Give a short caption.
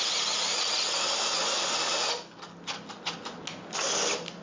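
Mollar MLR-CID20500-U cordless impact drill, a brushed-motor 18 V drill, boring into wood with a 40 mm spade bit.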